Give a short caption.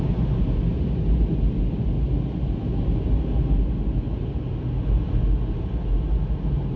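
Steady low rumble heard from inside a car's cabin.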